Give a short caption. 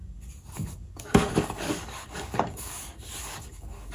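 A large cloth-topped, rubber-backed gaming mouse pad being handled and laid flat on a wooden desk, hands rubbing over its fabric.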